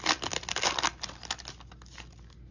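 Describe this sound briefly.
Foil wrapper of a 2020 Panini Prizm baseball card pack crinkling and tearing as it is ripped open by hand.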